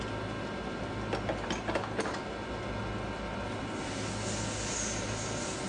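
Metal lathe turning an FAL rifle barrel at low speed: a steady motor hum, with a few light clicks about one and a half to two seconds in and a soft hiss about four seconds in.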